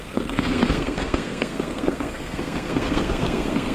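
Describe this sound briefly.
Mountain bike rolling over a dirt trail strewn with pine needles and cones, a dense crackle of many small clicks and clatters from the tyres and the bike.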